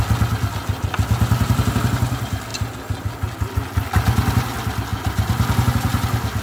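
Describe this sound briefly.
Royal Enfield Bullet 350cc cast-iron single-cylinder engine running with an even, pulsing beat.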